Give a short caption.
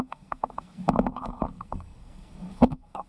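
Muffled underwater knocks and thumps, picked up by a GoPro in its waterproof housing lowered into a stone-lined well. They come at irregular times.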